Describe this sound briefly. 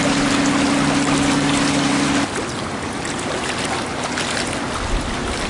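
Boat engines running over the wash of water against hulls.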